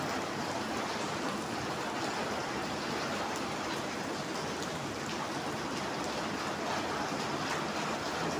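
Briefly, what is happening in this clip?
Steady rain falling on wet paving stones and puddles, an even hiss with a few faint sharper drip ticks.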